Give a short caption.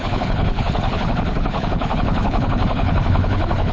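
Boeing CH-47 Chinook tandem-rotor helicopter running close by: loud, steady rapid beating of its rotor blades over the rush of its turbine engines.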